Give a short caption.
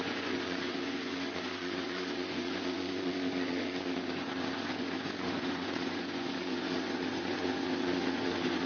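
Motorboat engine running at a steady speed, a constant hum.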